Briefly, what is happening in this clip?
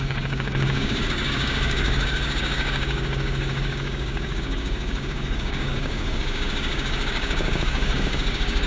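Steady drone of a light helicopter's engine and rotor heard from an open-door cabin.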